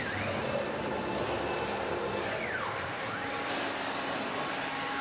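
CNC wood router running, its spindle cutting into a sheet of board, a steady loud machining noise. Several whines dip and rise again in pitch as the machine works, over a few steady tones.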